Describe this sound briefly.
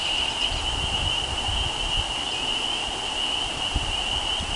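Dense chorus of frogs: a steady, high-pitched shrill peeping without a break.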